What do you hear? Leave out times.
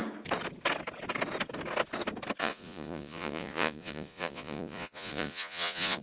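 Rapid clatter of knocks and metal clanks from steel scaffold tubes being handled and fitted together.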